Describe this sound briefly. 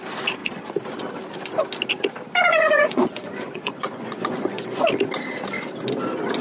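A pet animal's short, pitched whining calls.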